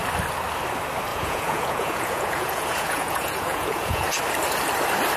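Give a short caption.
Sea waves washing over shoreline rocks.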